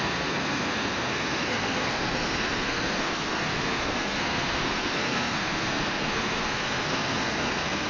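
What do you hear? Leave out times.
Brooks Falls' whitewater rushing in a steady, unbroken wash of noise.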